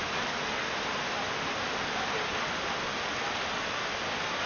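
Heavy monsoon rain pouring down: a loud, steady, dense hiss.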